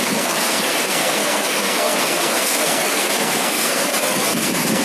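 Fast-flowing muddy floodwater rushing past in a steady, even torrent.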